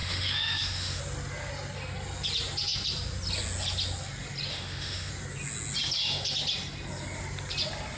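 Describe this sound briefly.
Small birds chirping in short, high, scattered calls.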